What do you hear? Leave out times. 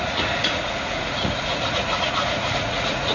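Metal spatula scraping and clanking against a large wok during stir-frying.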